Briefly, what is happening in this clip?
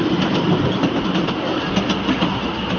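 Live-steam 7.25-inch gauge Union Pacific Big Boy model in steam. A steady rushing hiss is heard first.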